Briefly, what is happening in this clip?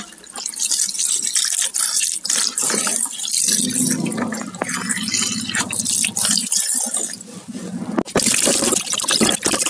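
Water splashing and dripping as bean sprouts are swished and rinsed by hand in a plastic colander set in a plastic basin of water.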